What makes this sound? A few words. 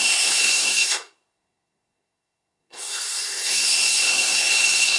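cordless drill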